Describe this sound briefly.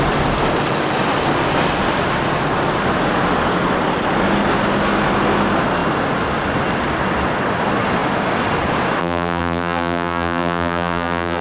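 Steady city road traffic noise, with cars and a van passing at a street crossing.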